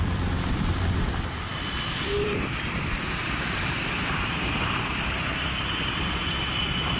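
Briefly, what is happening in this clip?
Motorcycle engine cruising with a steady low drone, under wind rushing over the microphone.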